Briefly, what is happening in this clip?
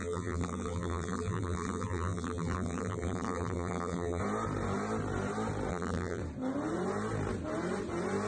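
Corvette's V8 held at high revs through a smoky burnout and donuts, the spinning rear tyres squealing on the pavement.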